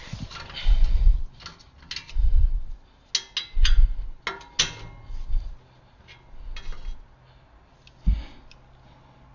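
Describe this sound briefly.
Hand socket ratchet loosening exhaust flange bolts, with irregular metallic clanks and knocks of tools and metal through the first two-thirds.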